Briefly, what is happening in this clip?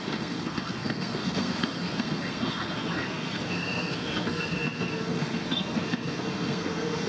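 Amtrak passenger train's cars rolling past close by: a steady rumble of wheels on rail with clickety-clack over the rail joints.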